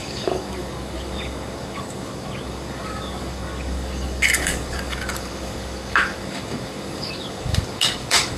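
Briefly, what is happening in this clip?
A metal spoon tapping eggshells to crack eggs over a plastic bowl: a series of sharp taps and clicks.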